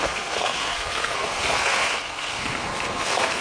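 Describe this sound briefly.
Wind buffeting the microphone in gusts over the rush and splash of water along the hull of a sailing yacht under way.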